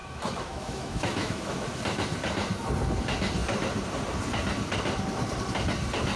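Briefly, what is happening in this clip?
Kintetsu limited express electric trains running through a station, the wheels giving a rapid clickety-clack over the rail joints. The clatter builds, fades through a quieter middle stretch.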